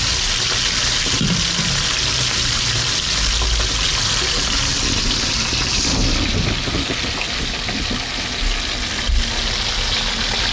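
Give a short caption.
Food frying in hot oil in a pan, a steady loud sizzle.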